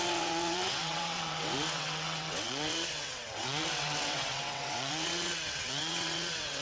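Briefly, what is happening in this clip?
Two-stroke chainsaw cutting brush.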